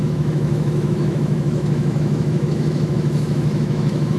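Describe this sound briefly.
Slow-moving freight train rolling through a grade crossing: a steady low rumble and hum with no break and no clear rhythm of wheel clicks.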